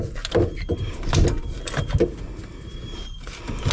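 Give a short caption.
Irregular knocks, clunks and rattles of hands and tools working on a UV light and sheet-metal ductwork.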